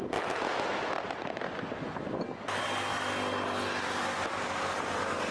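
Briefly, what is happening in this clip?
New Year fireworks and firecrackers going off in many places at once: a dense, continuous crackle of bangs and pops.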